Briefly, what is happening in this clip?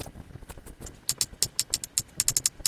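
Knife chopping peeled potatoes on an acacia end-grain wooden cutting board: runs of quick, sharp taps as the blade strikes the board, broken by a couple of short pauses.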